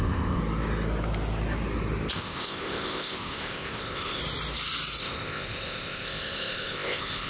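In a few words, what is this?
pressure washer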